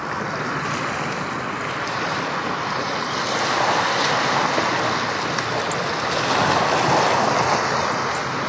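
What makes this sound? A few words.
wind and surf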